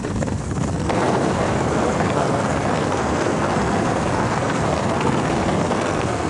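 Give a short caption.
Helicopter in flight heard from on board.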